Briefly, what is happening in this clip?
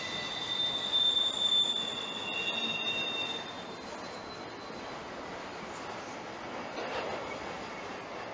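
Union Pacific intermodal freight train rolling by, its wheels squealing against the rail. Several high-pitched squeals come and go over the steady rumble of the cars.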